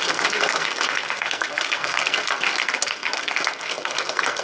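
Audience applauding: many hands clapping in a dense, steady stream of claps.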